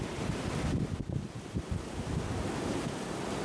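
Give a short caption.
Wind buffeting the microphone in uneven gusts, a low noise that swells and drops.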